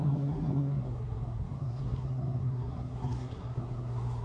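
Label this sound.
road traffic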